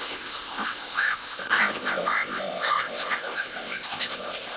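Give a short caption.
Dingo pups yelping and squealing: many short, overlapping calls, each rising and falling in pitch.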